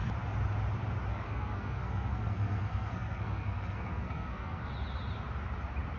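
Steady low rumble of a motor vehicle engine running nearby.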